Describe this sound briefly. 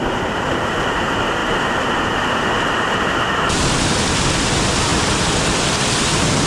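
Steady rush of a mountain stream's falling water, close to the microphone.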